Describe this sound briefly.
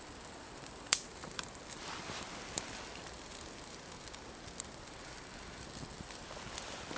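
Small wood-burning stove fire crackling under a grill of burgers and onions.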